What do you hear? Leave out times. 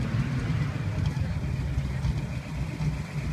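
Early Chevrolet Corvette's V8 engine idling, a steady low-pitched engine sound.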